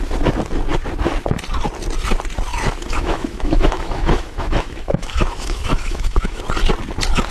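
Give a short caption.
A person biting and chewing a crumbly chunk of frozen purple ice, picked up close by a clip-on microphone: dense, rapid crackling crunches.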